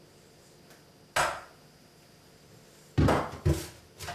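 Pot and strainer clanking in a kitchen sink: one sharp knock about one and a half seconds in, then three more close together near the end, the last softer.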